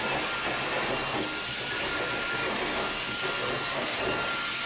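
A kennel cleaning vacuum's motor running steadily: a constant rushing of air with a thin, steady high whine on top.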